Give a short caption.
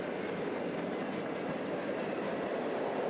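Freight cars of a long train rolling past close by: a steady rumble and clatter of steel wheels on the rails.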